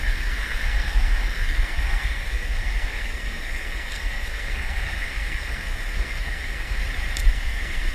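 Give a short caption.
Steady outdoor rushing noise with a low rumble, and a few faint clicks now and then.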